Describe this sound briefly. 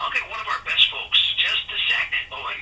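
A voice talking through a phone's speaker, thin and narrow-sounding like a phone line, in short phrases.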